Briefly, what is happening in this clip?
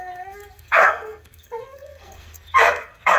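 Dogs whining and howling in drawn-out, wavering tones, broken by short sharp barks.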